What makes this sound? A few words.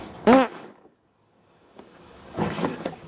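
fart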